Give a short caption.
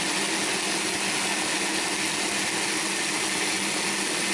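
Countertop blender motor running steadily at full speed, grinding roasted yellow split peas into flour: a dense hiss of the churning peas over an even motor hum.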